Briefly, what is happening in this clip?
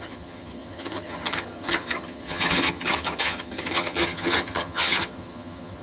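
Scissors snipping construction paper, with the paper rustling and crinkling as it is handled, in bouts with short quiet gaps between.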